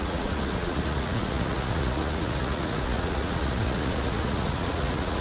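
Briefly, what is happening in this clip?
Electric RC plane's Turnigy D3536 brushless motor and APC-style 8x6E propeller running in flight, a high whine that drifts slowly up and down in pitch, over heavy wind rush on the onboard camera's microphone.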